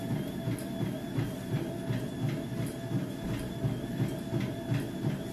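Running feet striking a treadmill belt in a steady rhythm of about three steps a second, over the steady hum and whine of the treadmill's motor and belt.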